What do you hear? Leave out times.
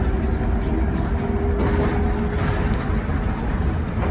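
A 1928 Kawasaki-built wooden tram with nose-suspended traction motors running along its track: a steady deep rumble of wheels on rail with a light clatter, and a faint motor whine over it.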